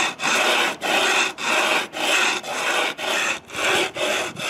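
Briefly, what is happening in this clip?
A sandpaper-wrapped wooden block rubbed back and forth by hand over a Gibson Les Paul's wooden headstock. After a quiet start.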